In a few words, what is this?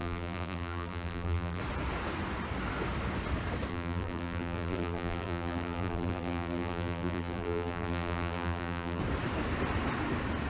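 freight train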